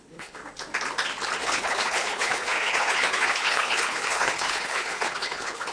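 Audience applauding: the clapping starts about half a second in, swells, then dies down near the end.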